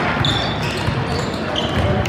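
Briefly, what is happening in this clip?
Basketball game in a gym: a ball bouncing on the court, short high squeaks of sneakers, and spectators talking.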